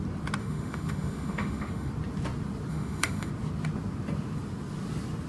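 Screwdriver turning a screw out of a plastic hair dryer shell: irregular small clicks and ticks, a sharper click about two and a half seconds in and another near the end, over a steady low room hum.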